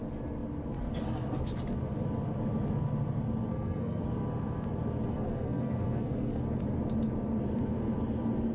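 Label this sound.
bus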